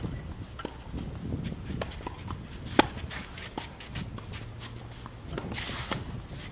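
Tennis rally on a hard court: one sharp racket-on-ball hit about halfway through, the loudest sound, among fainter clicks of distant hits and bounces and the player's footsteps.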